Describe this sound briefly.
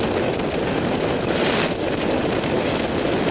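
Steady wind rushing over the microphone of a camera mounted on a moving road bicycle.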